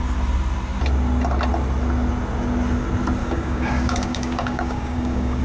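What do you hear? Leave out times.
Small metallic clicks and taps of hand tools working an oil filter off a Yanmar 3YM30 diesel engine, scattered.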